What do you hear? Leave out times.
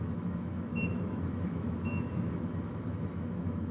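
Precia Molen i20 weighing indicator's keypad beeping: a short, high, single-tone beep with each key press, about seventeen of them at irregular intervals. A steady low rumble runs underneath.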